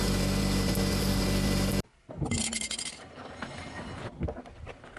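A slow-rolling car running steadily as its tyre presses down on small plastic toys on concrete. After a sudden cut, the tyre crackles over grit on asphalt, with scattered small clicks.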